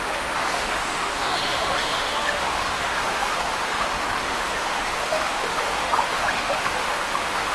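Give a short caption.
Steady rush of water pouring through a large river weir, the river running high after heavy rain.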